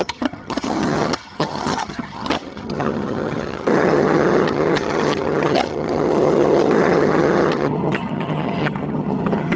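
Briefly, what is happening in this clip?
Skateboard wheels rolling on asphalt and a ramp, broken by the sharp clacks of tail pops and board landings.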